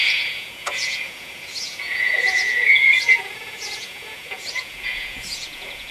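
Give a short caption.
Model steam locomotive's sound module playing the recorded sound of an HG 3/3 rack steam locomotive.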